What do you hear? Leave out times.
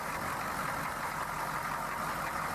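The 6.2L Detroit V8 diesel of a 1984 M1008 Chevrolet pickup idling steadily.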